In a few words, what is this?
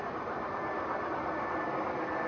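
model train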